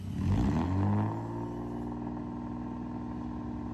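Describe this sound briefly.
Mercedes-Benz W124 with a straight-piped exhaust idling.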